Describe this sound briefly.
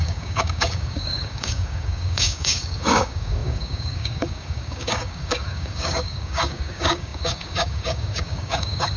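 LT Wright Bushcrafter HC knife, with its 1075 carbon-steel blade, carving a stick of dry wood: the blade shaves and scrapes along the grain in irregular strokes, with sharp clicks as cuts bite and chips come off.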